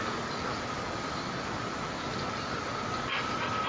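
An animal breathing in three or four quick, sharp puffs near the end, over a steady hiss and a faint, steady high-pitched whine.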